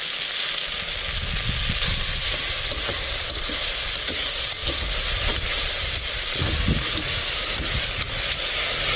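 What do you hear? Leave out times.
Sliced onions sizzling steadily in a hot cast iron cauldron on a wood stove, with frequent scrapes and clicks of tongs and a spatula stirring them against the pot. A low rumble runs underneath for much of the time.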